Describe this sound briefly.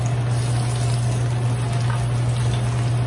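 Hot fat and juices sizzling and crackling in a turkey roasting pan, with scattered small pops, over a steady low hum.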